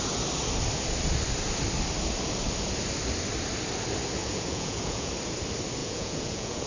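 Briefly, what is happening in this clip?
Waterfall's steady rush of falling water.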